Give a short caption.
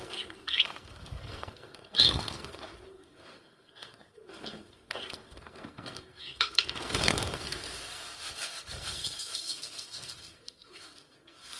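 Young budgerigars fluttering and flapping their wings in a wire cage.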